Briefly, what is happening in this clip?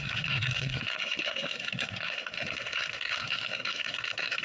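Underwater crackle of many tiny rapid clicks, the sound of snapping shrimp around a pier piling.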